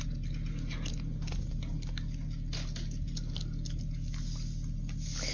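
Cat licking a lickable purée treat from a squeeze tube: faint, quick wet clicks and smacks of its tongue, over a steady low room hum.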